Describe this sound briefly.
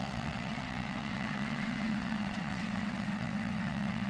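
John Deere 6320 tractor's four-cylinder diesel engine running steadily under load while pulling a seed drill.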